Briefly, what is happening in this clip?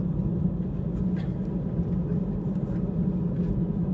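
Airbus A320 cabin noise while taxiing: a steady low hum from the jet engines at idle, with a few faint ticks and rattles.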